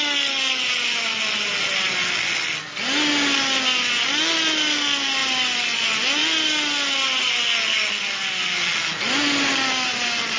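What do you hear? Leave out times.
Die grinder cutting into the cast-iron combustion chamber of a Chrysler 302 cylinder head, deshrouding around the intake valve.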